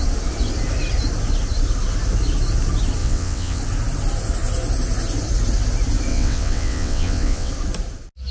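Outdoor summer ambience: insects buzzing steadily at a high pitch over a low rumble of wind and handling on the microphone. The sound cuts out briefly near the end.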